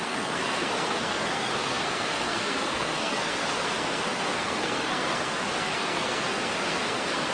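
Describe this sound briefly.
Ausable River rapids: water rushing steadily over a shallow, rocky riverbed.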